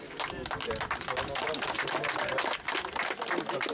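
Scattered hand clapping, many quick irregular claps densest in the middle, over voices.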